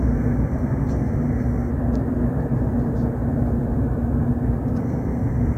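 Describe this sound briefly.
Steady low rumble with a faint droning hum, typical of distant harbour machinery or ship engines running.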